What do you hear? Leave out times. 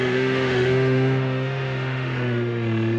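Toyota LandCruiser 80 Series engine working hard as the four-wheel drive climbs a soft sand dune toward the listener.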